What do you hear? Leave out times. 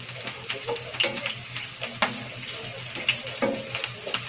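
Onion and garlic sautéing in hot oil in a non-stick frying pan: a steady sizzle with many small crackles and clicks, as a spatula stirs them around the pan.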